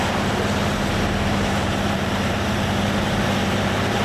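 Fire appliance engine running steadily and driving its fire pump, which supplies the hose jets, with a low hum under a broad rushing noise.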